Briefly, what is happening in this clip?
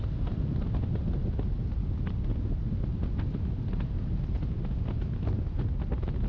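Wind buffeting the microphone of an action camera mounted on the roof of a moving car: a heavy, steady low rumble.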